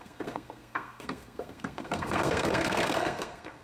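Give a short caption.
Plastic C-pillar trim panel being pried and wiggled loose by hand: irregular clicks and knocks of plastic and retaining clips.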